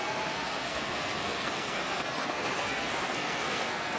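Ocean surf washing steadily in the shallows, with wind rumbling on the camera's microphone.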